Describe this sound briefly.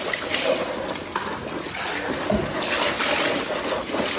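Water trickling and splashing, with small clicks and knocks of things being handled in it.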